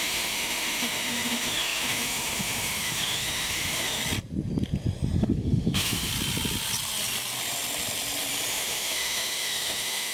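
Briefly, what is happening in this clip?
Eiruaw 6-inch cordless mini chainsaw's 650-watt electric motor running as its chain cuts into a wooden stump, a steady high whine.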